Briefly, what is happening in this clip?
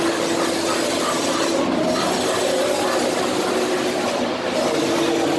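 Flatbed piezo inkjet exposing machine printing.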